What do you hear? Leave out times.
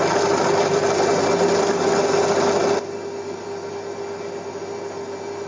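Bench drill press running and drilling into an aluminium plate, a steady motor hum with one strong tone.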